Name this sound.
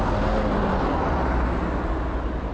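ambience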